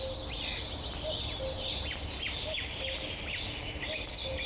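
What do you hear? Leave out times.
Several small birds singing and chirping, with short whistles and quick trills overlapping throughout, over a steady low background noise.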